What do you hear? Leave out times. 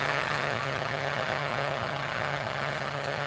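A motor vehicle's engine running, with a steady low hum.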